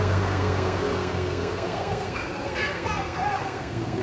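Children's voices in the background, with brief high-pitched calls about two to three seconds in, over a low hum in the first second.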